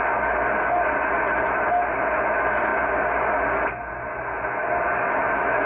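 Shortwave receiver's speaker in CW mode on 9996 kHz, carrying the RWM Moscow time signal: steady static hiss with short beeps, the station's once-a-second time pips, on the MLA 30 magnetic loop antenna. The pips pause in the middle and come back near the end. About three and a half seconds in, a click and the hiss narrows and drops slightly as the receive filter is narrowed.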